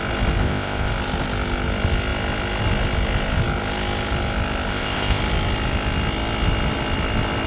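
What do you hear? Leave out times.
1969 Solex 3800's 49.9 cc two-stroke engine running steadily under way, a high-pitched buzzing drone whose pitch drifts a little. A low rumble from the rough dirt track and air moving past runs beneath it.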